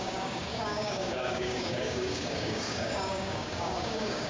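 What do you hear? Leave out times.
Electric 1/10-scale RC cars racing on a carpet track, their motors whining in short rising and falling glides as they accelerate and brake, over the background chatter of a crowded hall.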